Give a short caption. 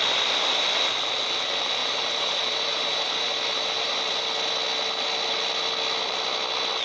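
Electric bowl chopper's motor pureeing hot peppers in water.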